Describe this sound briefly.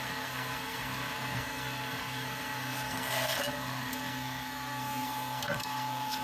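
Steady hum of an Anet A8 3D printer's fans.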